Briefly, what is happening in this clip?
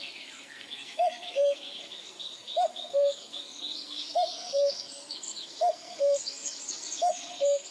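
Birdsong: a bird gives a two-note call.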